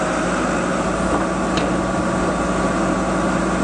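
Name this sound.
backhoe loader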